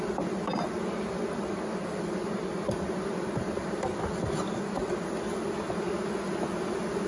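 Honeybees buzzing in a steady hum around an open hive, with several sharp knocks and clicks from handling the wooden hive frames, the loudest about half a second in.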